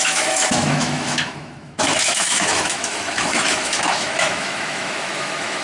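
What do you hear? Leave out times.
Bramidan 4-X30 vertical baler's hydraulic press plate crushing a load of steel tin cans.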